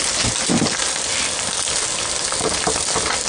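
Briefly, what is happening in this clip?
Eggs and tuna frying in hot oil in a frying pan: a steady sizzle with many sharp crackles and spatters. A wooden spatula scrapes and pushes in the pan as the omelette is folded.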